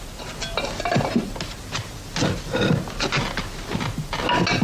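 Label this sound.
dishes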